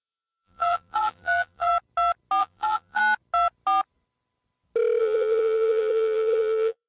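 Touch-tone telephone dialing: ten quick beeps, each a pair of tones at a different pitch, then a steady telephone tone lasting about two seconds. A sharp click comes right at the end.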